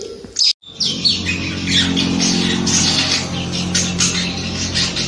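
Young sunbird chirping with short, sharp high calls. After about a second the sound changes to softer, repeated bird chirps over a steady low hum.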